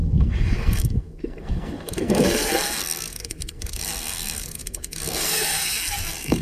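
Fishing reel ratcheting and whirring as a hooked redfish pulls against the line, with wind rumbling on the microphone.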